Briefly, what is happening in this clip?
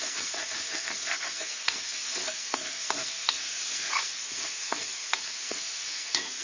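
Garlic, onion and tuna frying in oil in a metal wok with a steady sizzle, while a metal ladle stirs and scrapes against the pan in irregular clinks.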